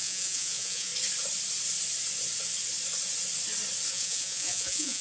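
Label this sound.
faucet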